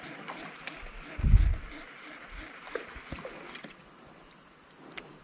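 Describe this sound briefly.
Forest insects droning steadily at a high pitch, with a few brief low thumps.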